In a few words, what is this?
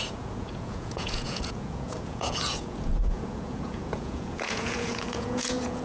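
paper crinkling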